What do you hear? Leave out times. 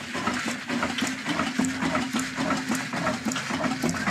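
Shareef 18 hp single-cylinder 'kala desi' stationary diesel engine running steadily, a fast even beat over a steady hum.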